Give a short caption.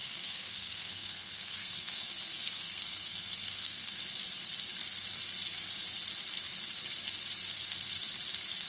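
Onion, dals and spices sizzling in hot oil in a metal kadai.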